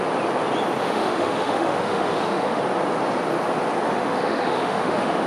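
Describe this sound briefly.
Steady outdoor background noise, an even rushing hum with no clear beginning or end, under a thin constant high-pitched tone.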